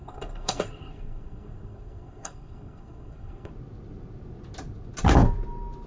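Philips AG-1025 record changer running its automatic start cycle: a few light mechanical clicks as the tonearm lifts and swings across, then a louder thump about five seconds in as the stylus drops onto the spinning record.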